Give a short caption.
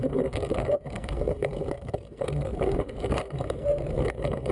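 Wheels of a toddler's push-along walker rolling and rattling over a hard floor, heard close up from a camera mounted on the toy, with a dense run of small clicks and knocks.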